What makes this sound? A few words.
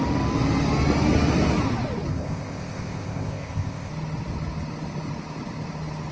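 truck engine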